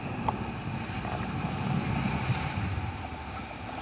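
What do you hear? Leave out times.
Rough sea rushing and splashing past a moving boat's hull, with wind buffeting the microphone.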